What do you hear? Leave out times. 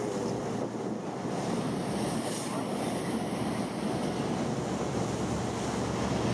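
Wind buffeting the microphone and sea water rushing past the hull of a tour boat under way.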